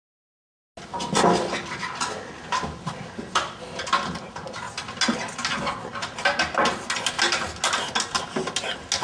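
A bulldog climbing a ladder: irregular clicks, taps and scrapes of its claws and paws on the rungs, starting about half a second in.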